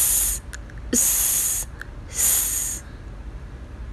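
A voice making the phonics sound for the letter s three times: a hissing "sss", each one shorter than a second with a short gap between them.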